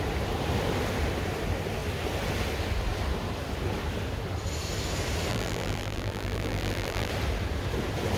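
Steady rush of surf on a sandy beach, with wind rumbling on the microphone.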